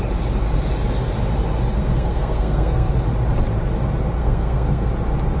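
Steady low rumble of a car's engine and tyres, heard from inside the cabin while driving over a steel bridge deck.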